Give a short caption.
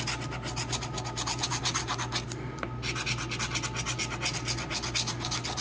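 A coin scratching the coating off a scratch-off lottery ticket, a quick, continuous run of short scraping strokes.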